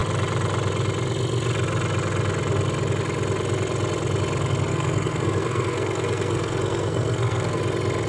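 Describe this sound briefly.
Hegner Multicut 2S scroll saw running with a number 12 blade, cutting through a thick block of wood: a steady low motor hum with the fast chatter of the up-and-down blade.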